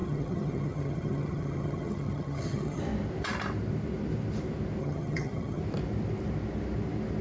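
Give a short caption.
Water running steadily from a tap into a sink or basin.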